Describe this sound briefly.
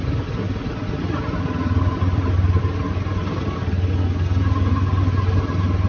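Busy street traffic, mostly motorbikes, heard while riding along in it.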